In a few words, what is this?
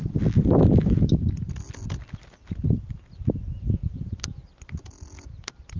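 wind noise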